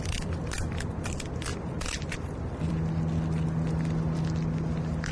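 Kitchen shears snipping through a lobster tail's shell: a run of sharp snips and shell crackles, the strongest about one and a half seconds in. A faint steady hum comes in about two and a half seconds in.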